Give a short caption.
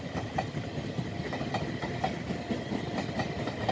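Chu-Kuang express train, hauled by an electric locomotive, passing at speed.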